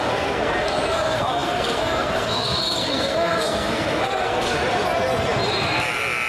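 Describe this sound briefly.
Live basketball game sound on a hardwood gym court: the ball dribbling, sneakers squeaking in short high chirps, and players, coaches and spectators talking and calling out throughout.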